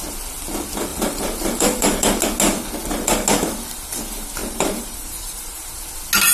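A steel spoon stirring an onion-tomato mixture in a metal frying pan, knocking and scraping against the pan many times in quick succession about one and a half to three and a half seconds in and again near the end, over a light sizzle of the frying food.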